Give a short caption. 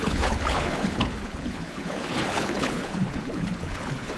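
Small sea waves washing and lapping at the shore, recorded just above the waterline.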